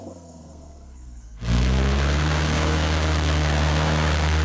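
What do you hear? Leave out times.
ARO 4x4 off-road vehicle engines working hard off-road, across several clips.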